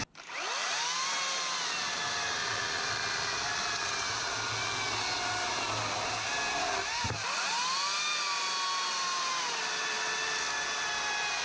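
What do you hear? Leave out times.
Makita DUC254Z 18 V cordless top-handle chainsaw running and cutting wood, its motor pitch dipping and recovering as the chain bites.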